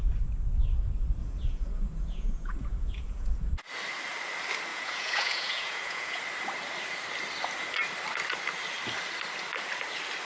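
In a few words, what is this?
insects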